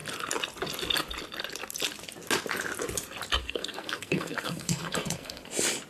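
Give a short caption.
Close-miked eating sounds: two people slurping and chewing instant noodles, with irregular clicks of a fork and chopsticks against plates.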